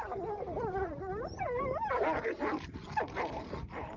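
A dog calls out in one long call that wavers up and down in pitch for about two seconds, then a person laughs over the continuing noisier animal sounds.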